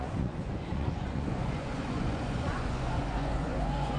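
City street traffic: cars driving past on the road, a steady low rumble.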